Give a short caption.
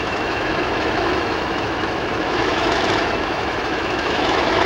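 Class 37/4 diesel locomotive's English Electric V12 engine idling.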